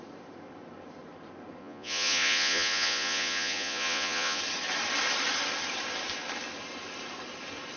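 Marinated skirt steak hitting a hot cast iron skillet with grapeseed oil: a loud sizzle starts suddenly about two seconds in and slowly eases off as the steak is weighed down with a grill press.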